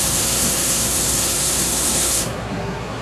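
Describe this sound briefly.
An airbrush spraying paint in four bursts of air hiss.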